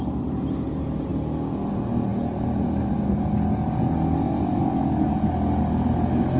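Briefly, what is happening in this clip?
Engines of several small jet skis running on the water, their pitch rising and falling as the riders throttle up and turn.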